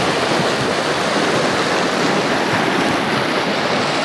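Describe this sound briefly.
Fast floodwater rushing and churning in a flash-flooded creek that usually carries only a trickle.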